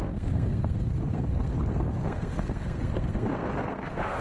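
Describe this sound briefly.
Riding on a small motorcycle: wind rushing over the microphone with the engine running underneath.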